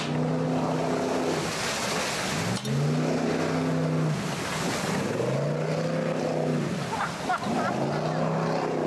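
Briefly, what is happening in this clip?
Racing speedboat engine.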